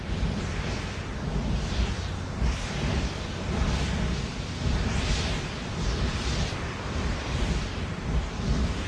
Litvínov, Czech Republic - Gas flares in the wind, Unipetrol, Litvinov
Totally surrounded by kilometers of gleaming pipes, towers and storage tanks.
20 October 2016, ~14:00